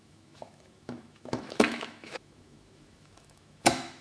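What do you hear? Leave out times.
Fluffy dish-soap slime being poked, pressed and stretched by hand: a long series of sharp wet pops and clicks, single or in quick clusters, with a few longer crackling stretches.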